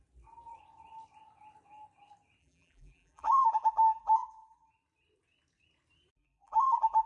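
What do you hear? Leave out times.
Zebra dove (perkutut) singing.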